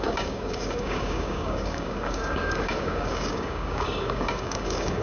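Fingers mixing cooked rice with fried greens on a plate: faint soft squishing with a few light clicks, over a steady low hum.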